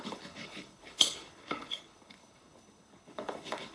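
Kitchen knife cutting lemons on a ceramic plate: the blade clicks and scrapes against the plate in a series of short knocks, with a pause in the middle.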